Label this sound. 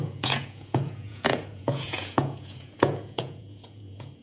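spoon and bowl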